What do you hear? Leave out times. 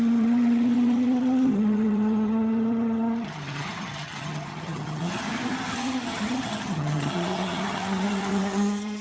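Škoda Fabia S2000 rally car's naturally aspirated 2.0-litre four-cylinder engine at full throttle on several passes in a row: the note climbs through the gears and drops on lifts and downshifts, with tyre noise mixed in.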